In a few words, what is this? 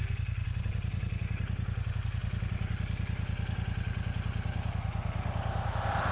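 motorcycle engine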